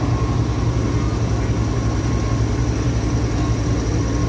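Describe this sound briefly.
Diesel locomotive's engine running with a steady low rumble and hum as a passenger train pulls slowly out, its coaches rolling past.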